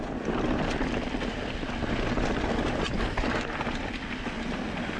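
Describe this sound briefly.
Mountain bike rolling over rocky, gravelly desert singletrack: a steady crunch and rush of tyres on loose gravel, with scattered knocks and rattles as the bike hits stones.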